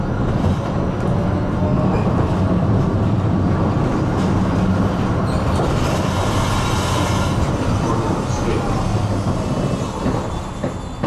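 Tram heard from inside, running along the track with a steady rumble of wheels on rails. Around the middle there is a faint squeal and hiss from the wheels, and near the end it grows quieter with a few knocks as the tram slows toward a stop.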